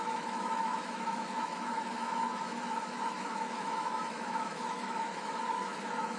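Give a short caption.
Automatic tank-welding machine running a continuous round seam weld: a steady hiss of the welding arc with a constant whine.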